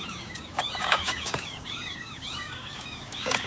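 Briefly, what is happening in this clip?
Puppies whimpering and squeaking, many short high cries that rise and fall, overlapping almost without a break. A few sharp knocks are heard.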